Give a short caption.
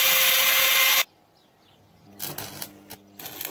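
Electric arc welding on a steel car chassis.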